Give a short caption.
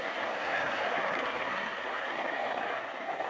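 Military transport helicopter's turbine engines and rotor running close by.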